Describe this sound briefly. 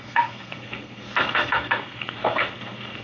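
A spatula stirring onions and vegan chicken strips in a nonstick skillet, with scattered knocks and scrapes against the pan.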